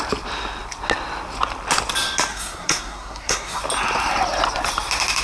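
Scattered sharp cracks of airsoft gunfire across the field. Near the end comes a short full-auto burst from an airsoft electric rifle (AEG), about a dozen shots a second over a steady motor whine.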